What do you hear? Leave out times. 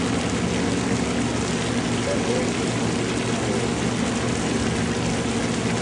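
Steady drone of heavy earthmoving machinery's diesel engines working in a rock quarry, a constant low hum under an even hiss.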